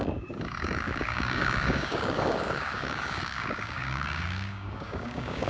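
Demolition derby car engines running, one revving up with a rising pitch about three and a half seconds in, over wind rumbling on the microphone.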